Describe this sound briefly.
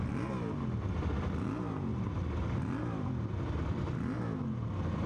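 A vintage Ducati race motorcycle engine running and being revved by hand.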